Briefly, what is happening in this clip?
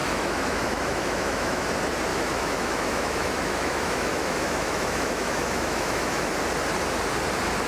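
Fast river water rushing and churning over the rapids just below a dam: a steady, unbroken rush.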